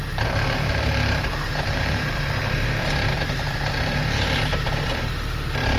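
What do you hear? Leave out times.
Jeep Cherokee XJ engine running at low revs as the Jeep crawls up a rutted dirt trail, a steady low rumble with scattered clicks.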